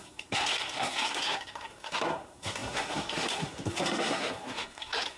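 Rummaging sounds: rustling of packaging with irregular light knocks and clatters as parts are handled, ending with a small metal breaker box enclosure being lifted out.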